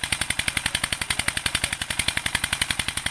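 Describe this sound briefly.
Small stationary single-cylinder diesel engine running steadily at a fast, even chug, driving a tube-well pump.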